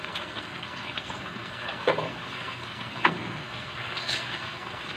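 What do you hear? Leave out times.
Steady hiss and bubbling of a wok of sinigang broth simmering on a gas burner.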